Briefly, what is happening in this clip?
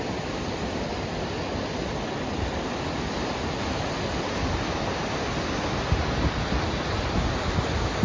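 Steady rush of a fast mountain stream tumbling over rocks.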